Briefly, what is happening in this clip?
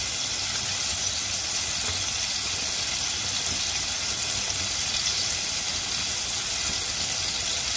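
Flour-coated chicken and potato fries deep-frying in hot oil in saucepans.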